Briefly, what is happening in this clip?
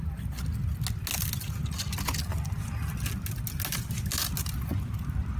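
Dry twigs cracking and snapping as they are broken off by hand, in a string of sharp irregular snaps, over a steady low rumble.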